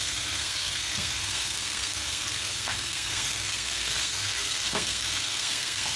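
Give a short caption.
Ground turkey and diced onion sizzling steadily in a nonstick frying pan as a silicone spatula stirs and breaks up the meat, with a few light knocks of the spatula against the pan.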